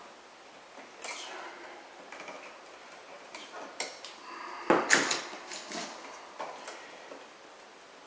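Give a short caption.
Hand tools and copper wires being worked at an electrical box: scattered clicks and snaps over light rustling.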